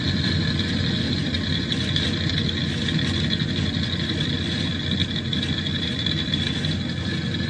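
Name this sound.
drill press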